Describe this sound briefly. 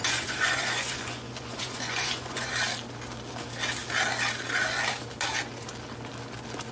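A spoon stirring a thick cream sauce in a frying pan to melt cheese slices into it: repeated wet scraping strokes, with a few sharp clicks of the utensil against the pan.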